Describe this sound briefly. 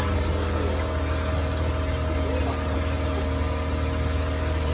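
Motor of a small passenger boat running steadily under way: an even, low engine drone with a faint hiss over it.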